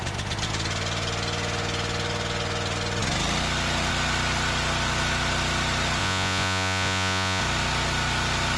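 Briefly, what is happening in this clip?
Honda GX390 single-cylinder engine running just after starting on the first pull, with the choke set.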